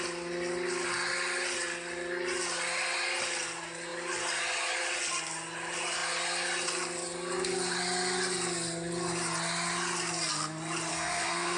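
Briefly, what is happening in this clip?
Brush cutter running at high speed and cutting through dry grass and brush. The cutting noise swells and fades with each sweep.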